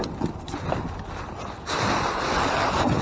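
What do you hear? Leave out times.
Rummaging through dumpster contents: plastic and bubble wrap rustle, with a few sharp knocks of boxes and crates.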